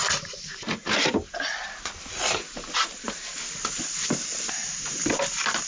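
Irregular sharp knocks and clicks, one or two a second, the loudest right at the start, with faint hiss between them.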